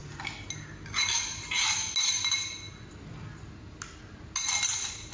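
Steel spoon clinking and scraping against a steel container and a stainless steel mixing bowl as paste is scooped out, a ringing metallic clatter about a second in and again near the end.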